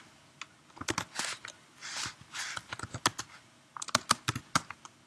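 Typing on a computer keyboard: scattered single keystrokes and short quick runs of clicks, the busiest run about four seconds in, ending with a last key press.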